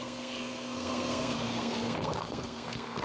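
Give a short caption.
Vacuum cleaner running steadily while it sucks up a pile of pencil shavings, buttons and paper bits from carpet, the debris crackling and rattling into the nozzle.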